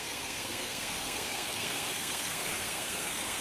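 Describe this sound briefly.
Multi-tier waterfall pouring over rock faces and splashing into a rocky pool.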